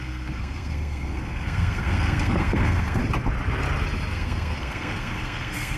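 Diesel engine of a loaded KAMAZ logging truck running low and steady as the truck creeps through a flooded, icy crossing, with water sloshing and a few brief splashes about two to three seconds in.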